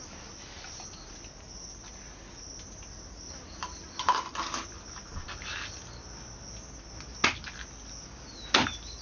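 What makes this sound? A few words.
chopping knife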